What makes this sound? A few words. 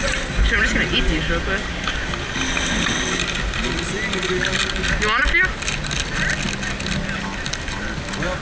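voices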